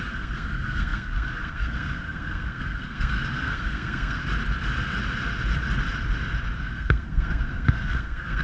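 Wind rushing over an action camera's microphone during a fast ski descent, mixed with the hiss of skis carving snow. It is steady, with a couple of sharp clicks a few seconds before the end.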